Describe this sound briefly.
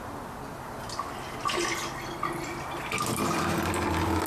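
Coolant being poured from a jug into a Yamaha Kodiak 400 ATV's radiator.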